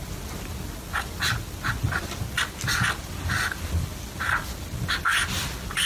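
Handwriting on paper: a run of short, irregular scratchy pen strokes, faint and uneven in loudness.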